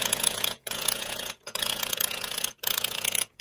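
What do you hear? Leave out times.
A corroded 3/8 Whitworth bolt being turned out of a steel engine mount by hand.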